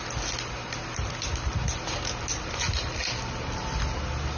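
Aluminium foil crinkling with scattered crackles as it is pulled and poked open by hand.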